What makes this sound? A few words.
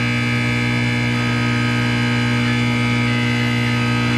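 mains hum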